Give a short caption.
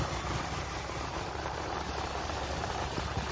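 Motorbike running along a rough dirt road, heard from on board, with wind buffeting the microphone.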